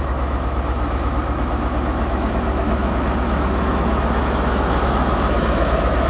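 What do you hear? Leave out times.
InterCity 125 (HST) Class 43 diesel power car running past at low speed.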